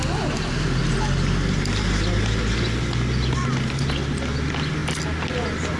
Dubingiai, Lithuania, crossroads (quarantine days)
the crossroad of little Lithuanian historical town...life is going on.